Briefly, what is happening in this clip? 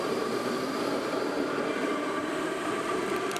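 Budd Universal Transit Vehicle subway train pulling out of an underground station, its motors giving a whine that rises in pitch as it picks up speed over wheels running on the rails. The sound stays loud and steady as the last car passes.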